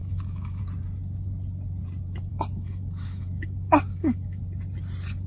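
A man chewing a mouthful of crispy fried chicken sandwich, with faint wet crunches and a few brief murmurs of enjoyment about two and a half and three and a half seconds in, over the steady low hum of the car he sits in.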